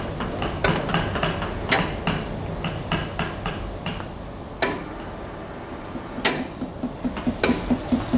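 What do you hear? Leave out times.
Mallet blows on wood-carving chisels cutting into wood.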